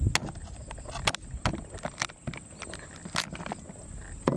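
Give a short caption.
Cooked mud crab being cracked apart by hand and cut with a cleaver on a wooden board: a string of sharp, irregular cracks and knocks of shell and blade, about eight in all.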